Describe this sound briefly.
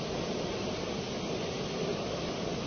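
Steady rush of churning water pouring through a weir's sluice gate.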